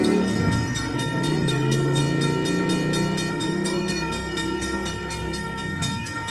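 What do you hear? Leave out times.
A railroad grade-crossing bell rings steadily and rapidly throughout.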